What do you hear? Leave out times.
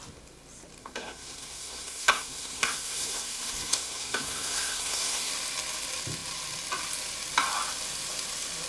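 Home fries (diced potatoes and onions) sizzling in a frying pan, with a spoon stirring and knocking against the pan.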